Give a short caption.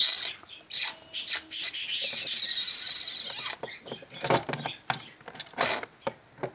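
A child's voice imitating a whimpering dog: one long high whine, falling slightly.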